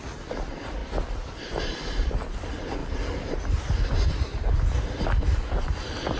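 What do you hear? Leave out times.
Footsteps of a hiker walking on a dirt forest trail, with irregular low thuds from the steps and light scuffs.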